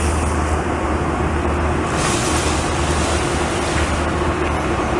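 Steady low outdoor rumble. About two seconds in comes a brief rustling scrape: a beaver dragging a felled tree, its leafy branches and trunk pulled through brush and over dirt.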